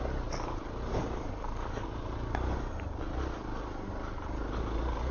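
Motorcycle engine running steadily under load while riding up a rough, slippery dirt track, with a few sharp clicks along the way.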